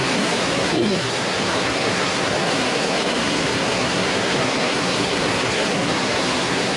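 Waterfall pouring into a plunge pool: a loud, steady rush of falling water. A short falling sound cuts through it once, about half a second in.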